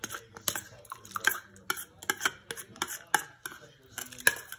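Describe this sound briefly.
A butter knife scraping and tapping inside a small metal tin, scooping out wax melt pearls.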